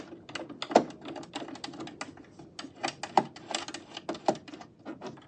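Irregular light clicks and taps of plastic thumb screws and a metal hemming guide being handled and fitted onto the bed of a Janome coverstitch machine, with one sharper knock about half a second in.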